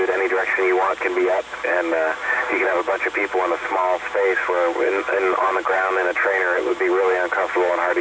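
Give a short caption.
A man's voice talking without pause, sounding thin and narrow as over a radio link, with a faint steady high-pitched whine behind it.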